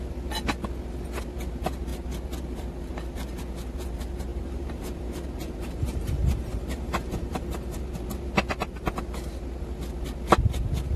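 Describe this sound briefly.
Chef's knife chopping bell peppers on a wooden cutting board: irregular sharp taps of the blade striking the board, coming in quick runs as the pepper is diced, over a steady low hum.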